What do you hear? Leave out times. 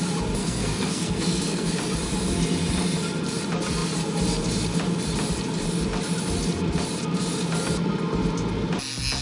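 Paint spraying: a steady low mechanical hum under an even hiss, as white paint is sprayed onto small resin garage-kit parts in a painting booth.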